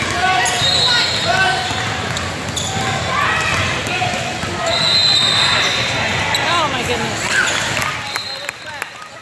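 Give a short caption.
Basketball game in a large gym: spectators' and players' voices echo in the hall, with a basketball bouncing on the hardwood court.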